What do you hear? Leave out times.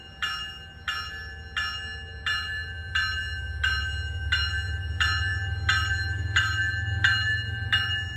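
MBTA commuter train departing.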